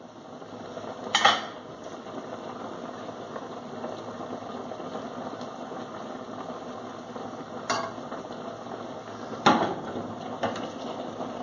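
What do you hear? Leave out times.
Food sizzling as it fries in a pan.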